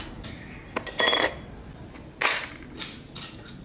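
Small metal drill parts being dropped and set into a plastic basin: a handful of separate clinks and clatters, some with a brief metallic ring.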